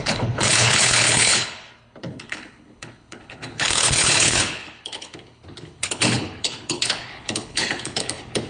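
Cordless power driver spinning a socket to run in the plow mount bracket bolts in two short bursts, about half a second in and about four seconds in, with scattered clicks of a wrench and metal parts between them. The bolts are only being snugged so the bracket can still slide.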